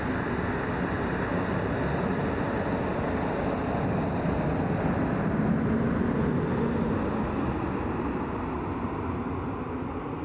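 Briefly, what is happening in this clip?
EP09 electric locomotive passing at close range.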